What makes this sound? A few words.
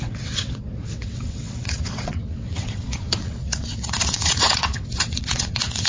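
foil wrapper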